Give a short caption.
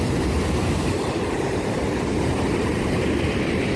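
Ocean surf breaking on a sandy beach.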